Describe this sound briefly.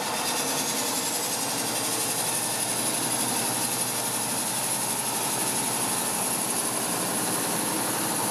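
Diesel engine of a 2005 Mack CX612 day cab tractor running.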